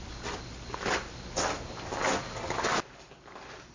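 Footsteps on a gravel path, about five steps a little over half a second apart, getting louder as the walker comes closer; they cut off abruptly about three seconds in.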